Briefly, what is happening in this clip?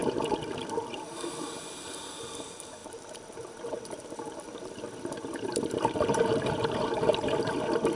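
Scuba diver breathing through a regulator, heard underwater.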